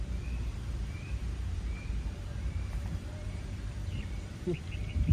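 Short, slightly rising chirps from a small animal, repeating about every half second over a steady low rumble. About four seconds in come a few quick clicks, then a sharp knock just after five seconds, the loudest thing here.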